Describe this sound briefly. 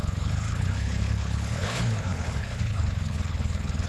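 Polaris Sportsman 800 ATV's twin-cylinder engine idling steadily through a stock muffler lengthened four inches and fitted with a Benz ATV Silencer, giving a low, muffled exhaust note.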